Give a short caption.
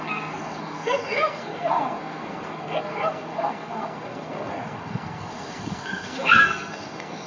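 Dog barking.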